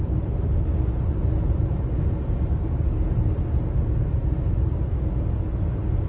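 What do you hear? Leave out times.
Steady road noise inside a car's cabin at highway speed: a low, even rumble with a faint steady hum.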